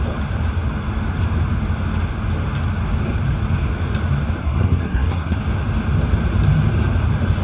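Steady low rumble of a moving airport express train, heard inside the passenger car: wheels and running gear on the track.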